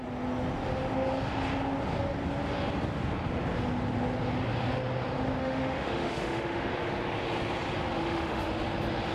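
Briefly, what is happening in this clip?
Two sports cars, a Lamborghini Gallardo and a Nissan GT-R, launch from a standing start and accelerate hard side by side.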